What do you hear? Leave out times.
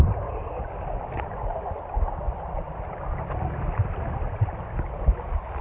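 Muffled underwater water noise picked up through an action camera's waterproof housing.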